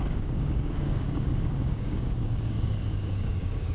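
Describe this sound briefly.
Yamaha FZ1's inline-four engine running on the move, its pitch rising and falling several times as the rider opens and closes the throttle.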